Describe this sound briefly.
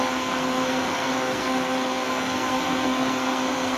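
Vortice Punto exhaust fan running steadily at full speed: an even rush of moving air with a constant low motor hum and a few fainter higher tones above it.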